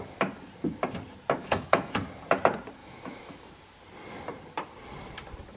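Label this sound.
ratchet wrench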